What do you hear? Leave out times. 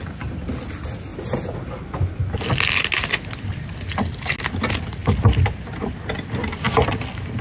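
Hand food preparation: a knife cutting an onion against a wooden board and a hand-cranked metal meat grinder being turned, heard as irregular knocks and clicks with stretches of scraping noise.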